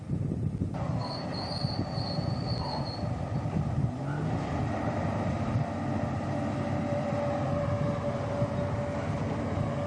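Rail-recovery train and its rail-lifting gear at work, ripping rails from the sleepers and dragging them aboard: a steady low machinery rumble with metal squealing. A high thin squeal runs briefly, starting just after the sound changes abruptly about half a second in, and a lower steady squeal runs through the second half.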